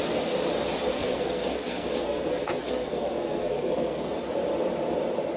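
Steady rushing roar of the shop's forge running, with a few faint clicks and one light metallic clink about two and a half seconds in as the hot bar is handled in tongs at the guillotine tool.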